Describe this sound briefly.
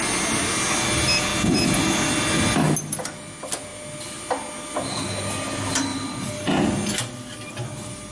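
Automatic lock-shell drilling machine running while drilling pin holes in brass lock cylinder shells. A steady machine hum is broken by a series of sharp clicks and knocks from the fixture and tooling.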